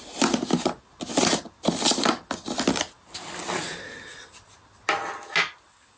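Red plastic screw lid being twisted off a plastic jar: the threads scrape in about five short bursts as it turns. About five seconds in, two short knocks as the lid is set down on the table.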